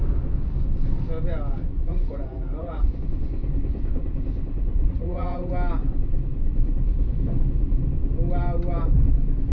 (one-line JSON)
{"title": "Zhubei, Taiwan - Chu-Kuang Express", "date": "2013-09-24 19:03:00", "description": "from Hsinchu Station to Zhubei Station, Sony PCM D50 + Soundman OKM II", "latitude": "24.83", "longitude": "121.00", "altitude": "24", "timezone": "Asia/Taipei"}